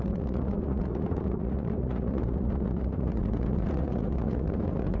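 Falcon 9 rocket's first stage, its nine Merlin 1D engines firing in ascent, heard as a steady rumble with a dense crackle.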